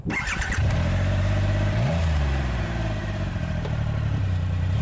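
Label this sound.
motorcycle engine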